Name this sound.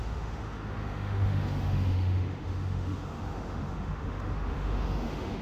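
street ambience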